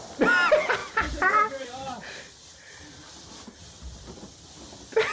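Water spraying hard from a broken supply line under a bathroom sink, a steady hiss that does not let up.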